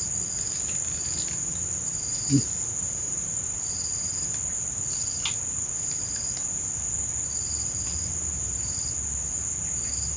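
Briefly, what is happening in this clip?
Insects calling.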